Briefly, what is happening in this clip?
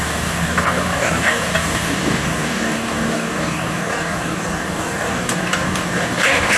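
Excavator's diesel engine running steadily.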